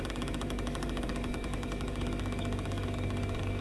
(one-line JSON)
{"title": "Maribor, Slovenia, Slomškov trg - Refrigerator jam", "date": "2008-07-04 21:30:00", "description": "From the series of recordings of jamming with different ordinary objects - this one is \"playing\" a very loud old refrigerator - leaning it in different directions, opening it's doors, letting it sing on its own...", "latitude": "46.56", "longitude": "15.64", "altitude": "276", "timezone": "Europe/Ljubljana"}